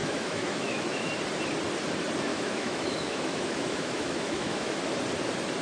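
Steady rush of a shallow stream running over stones.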